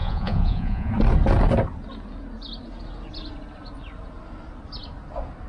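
A door clunking as it is opened and shut, with a few sharp knocks about a second in. After that, faint scattered bird chirps.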